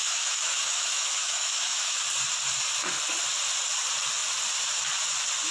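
Shredded cabbage, carrot, capsicum and onion sizzling steadily in hot oil in a pan, with one light tap a little after two and a half seconds in.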